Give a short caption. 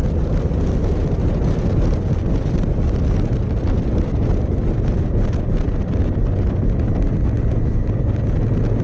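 Onboard riding sound of a 2018 Honda Africa Twin DCT: loud wind rush on the microphone over the parallel-twin engine running steadily at road speed. The engine note shifts a couple of times.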